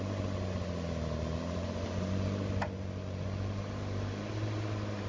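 Diesel engines of heavy logging machines, a crawler dozer and a log loader, running together in a deep steady drone whose pitch wavers slightly as the dozer pushes the stuck loader. A sharp click comes about two and a half seconds in.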